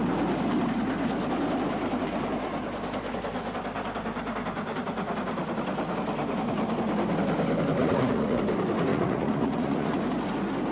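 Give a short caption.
Two Caledonian Railway 4-4-0 'Caley bogie' steam locomotives double-heading a passenger train on the climb from Blair Atholl towards Drumochter, their exhaust and running noise steady and continuous, swelling and easing a little.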